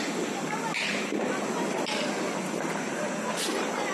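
Background voices and steady outdoor noise, with a few faint sharp pops or clicks.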